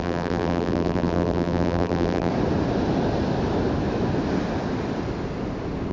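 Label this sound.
ocean waves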